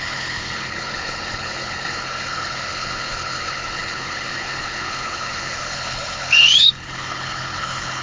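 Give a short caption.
An engine idling steadily.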